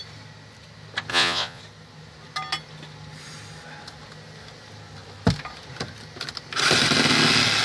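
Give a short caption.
A few sharp knocks and clicks.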